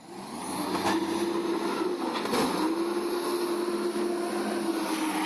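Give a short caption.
Engine of a Pettibone Cary-Lift rough-terrain pipe loader running under load.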